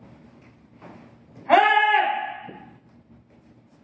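A taekwondo kihap: one loud, drawn-out shout about two seconds in, its pitch holding and then dropping as it fades over about a second.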